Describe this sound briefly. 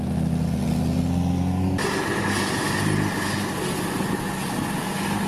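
Six-wheel dump truck's engine running and revving.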